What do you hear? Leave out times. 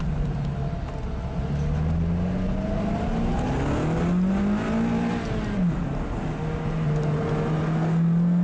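Lotus Elise Club Racer's four-cylinder engine heard from inside the cabin as the car pulls away and accelerates up through the gears. Its note rises in pitch and falls back at each of three upshifts.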